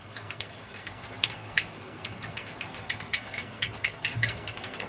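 A spoon clicking against a small steel bowl in quick, irregular taps as curd is beaten smooth.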